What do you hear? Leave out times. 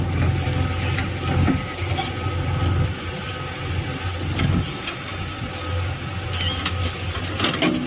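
JCB 3DX backhoe loader's diesel engine running steadily under load while the backhoe arm works, with scattered knocks and clanks from the bucket and root.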